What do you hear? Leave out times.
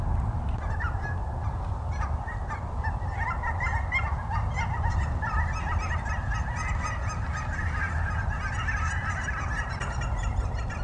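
A large flock of cackling geese calling.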